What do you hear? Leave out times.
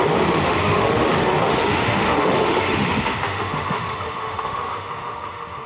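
Indian Railways passenger coaches rolling past at speed, wheels clattering over the rail joints.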